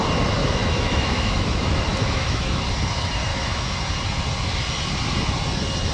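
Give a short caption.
Boeing 737 MAX 8's CFM LEAP-1B turbofans at takeoff thrust as the jet rolls down the runway, lifts off and climbs away.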